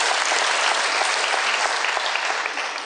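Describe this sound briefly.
A large audience applauding.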